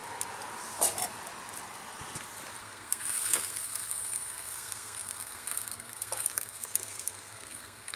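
A spoon stirring thick chili in a metal pot, knocking against the pot a few times. Under it runs a steady hiss with small crackles from the wood fire of the rocket stove and the simmering pot.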